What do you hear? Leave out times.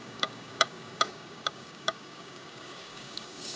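Light, sharp ticks and clicks at uneven intervals over a faint steady hiss inside a moving car, with a short high hiss a little before the last cluster of clicks.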